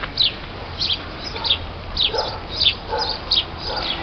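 Small songbirds chirping: a quick series of short, high, falling chirps, two or three a second.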